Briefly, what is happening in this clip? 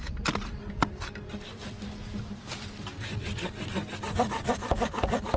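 Pruning saw cutting through a dry, dead branch with quick back-and-forth rasping strokes.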